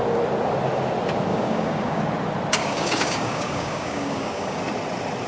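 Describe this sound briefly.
Pickup truck stuck in mud, its engine running while the rear wheels spin: a steady noisy rumble.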